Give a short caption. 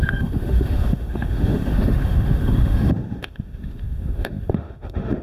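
Stream water flowing past an underwater camera housing: a muffled, low rushing and gurgling noise with a few faint clicks. It cuts out and returns abruptly several times.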